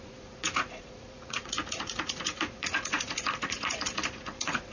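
Keys pressed on a Xenics M9 Spectrum mechanical keyboard: a few separate key clicks, then a quick irregular run of clicks from about one and a half seconds in until near the end.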